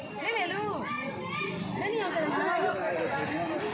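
Speech: a woman talking, with street background noise.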